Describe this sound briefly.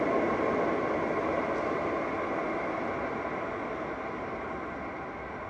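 Madrid Metro electric train pulling out of the station. Its traction motors whine with several tones rising in pitch as it gathers speed.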